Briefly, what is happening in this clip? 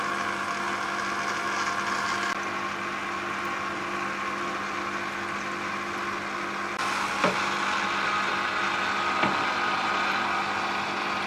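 Modified GEX Multi Auto Cleaner, a motorised aquarium gravel cleaner, running: a steady pump-motor hum with the rush of water drawn up through its suction tube. The tone and level shift several times as the cleaner is worked in the tank, with a few faint clicks.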